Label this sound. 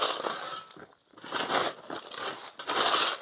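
shovel in gravel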